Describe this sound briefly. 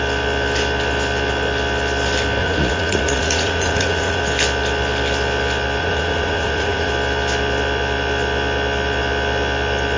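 Mini benchtop centrifuge spinning tubes of blood: a steady motor hum with a high, even whine.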